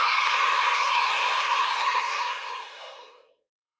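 A crowd cheering and shouting, sliding slightly down in pitch and fading out over about three and a half seconds, then silence.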